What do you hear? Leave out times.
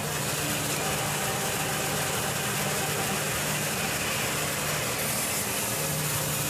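Automatic towel-paper band saw and plastic-bag packing machine running.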